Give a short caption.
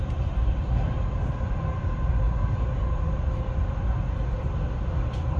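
Dubai Metro train running between stations, heard from inside the carriage.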